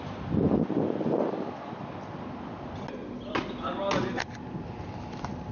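Outdoor background with a brief spell of indistinct voices about half a second in, then three sharp clicks or knocks in quick succession around three and a half seconds in.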